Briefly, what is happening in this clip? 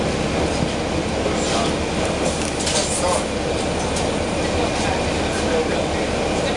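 Inside a transit bus near the rear, where the 2011 NABI 416.15's Cummins ISL diesel engine sits, running with a steady loud rumble.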